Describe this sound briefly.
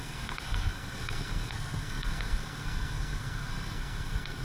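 AJS Tempest Scrambler 125 motorcycle's single-cylinder engine running steadily at road speed, heard from a camera on the moving bike. Sharp clicks and knocks are scattered throughout.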